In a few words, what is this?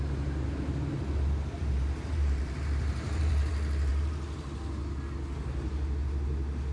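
train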